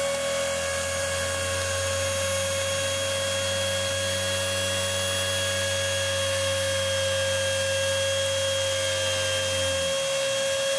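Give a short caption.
Wood router spindle on a home-built CNC router running with a steady high whine while cutting plywood. Underneath it the machine's stepper motors hum in low tones that sweep down and back up a couple of times as the axes slow and speed up.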